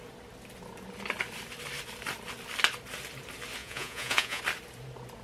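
Plastic wrapping on a small packet crinkling and rustling as it is handled, in short irregular bursts.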